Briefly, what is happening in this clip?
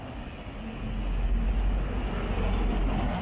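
Road traffic on the road beside the path: cars going past, the sound swelling several times as they pass.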